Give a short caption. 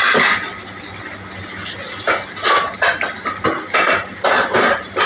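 Aromatics sautéing in oil in a wok, a steady low sizzle, with irregular clatter of pots and utensils several times.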